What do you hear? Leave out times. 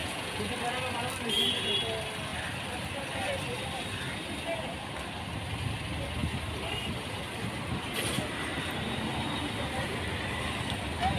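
Busy street ambience beside idling city buses: a steady rumble of bus engines and road traffic, with scattered background voices.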